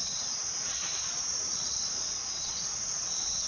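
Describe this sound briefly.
Insect chorus.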